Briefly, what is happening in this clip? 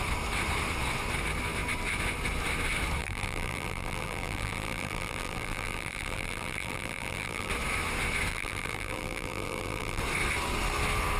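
Motor scooter's small engine running on the road, its pitch rising and falling with the throttle, with wind rushing over the microphone.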